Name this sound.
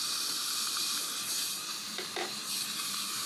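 dental suction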